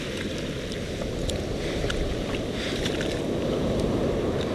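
Surf washing up the beach with wind buffeting the microphone: a steady low rumbling noise. A few faint clicks come through as pliers work the hook in the shark's mouth.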